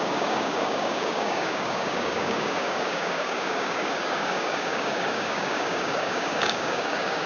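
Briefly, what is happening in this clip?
Steady rushing of river water, with about seven brief sharp clicks scattered through.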